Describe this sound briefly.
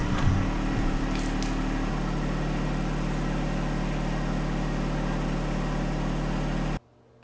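Electric motor of a hydraulic pump unit running steadily under load as the lift frame is raised. It starts and stops abruptly, its tone steps a few times, and a few clunks sound along the way.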